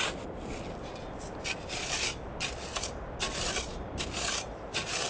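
Steel shovel blade digging and scraping into dry, sandy, gravelly soil: a quick series of short gritty scrapes as the ground is dug out for a pit.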